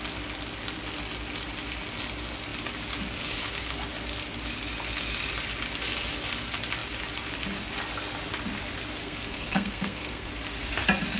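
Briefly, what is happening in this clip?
Sous-vide-cooked beef short ribs and chuck sizzling steadily on a hot plancha atop a cooking sheet, with small crackles of fat: the sear that gives the long-cooked meat colour and crispness.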